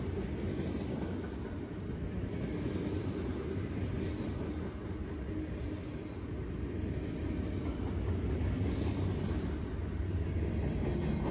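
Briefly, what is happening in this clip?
Freight cars of a long mixed freight train rolling past close by: a steady rumble of steel wheels on rail, with clickety-clack as each truck passes over the rail joints.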